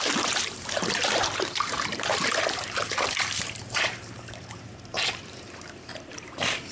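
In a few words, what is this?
water splash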